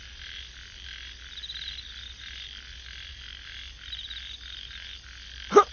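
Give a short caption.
Night-time frog chorus: many frogs croaking in overlapping pulsed calls.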